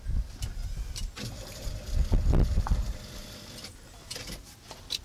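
Low thuds and rustling from a person shifting his body in a van's driver's seat, with a few sharp clicks. The loudest bumps come about two to two and a half seconds in, then it quiets down.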